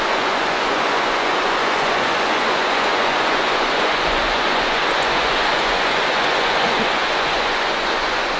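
Creek water rushing steadily, an unbroken hiss of running water.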